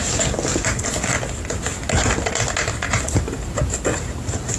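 Scattered light clicks and taps, a few a second and uneven, the small handling and tapping sounds of someone at a desk or screen.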